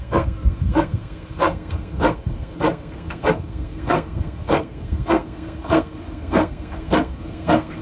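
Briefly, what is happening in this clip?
A 1930 Baldwin 4-6-2 narrow-gauge steam locomotive approaching under steam.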